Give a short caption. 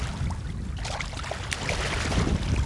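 Splashing in shallow river water as a hand-held Arctic char thrashes at the surface.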